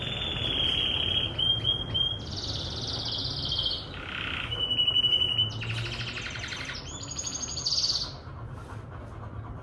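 Bird calls: high thin whistles held for a second or two, alternating with buzzy rattling trills, stopping about eight seconds in.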